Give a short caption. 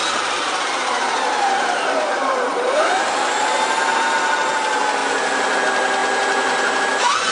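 Trampa brushless skateboard motors on VESC6 speed controllers spinning the rear wheels of a 1/3 scale RC car off the ground, giving an electric whine that follows the throttle.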